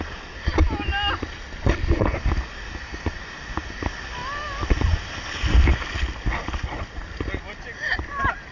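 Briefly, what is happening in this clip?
Surf and splashing water right at a camera held at the water's surface, with irregular loud whooshes and splashes as waves wash over the inflatable float, and voices and laughter breaking in now and then.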